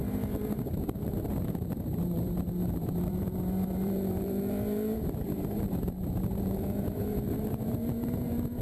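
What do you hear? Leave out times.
Honda S2000 AP1's high-revving 2.0-litre four-cylinder engine at full effort through an autocross course, heard from inside the open cockpit. Its pitch rises and falls repeatedly with throttle and gear changes, over a heavy rush of air and road noise.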